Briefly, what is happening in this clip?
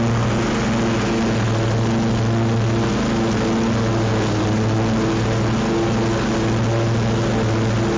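Husqvarna riding mower's engine running steadily under load while its blades cut foot-long grass, a loud, even drone with brief small dips.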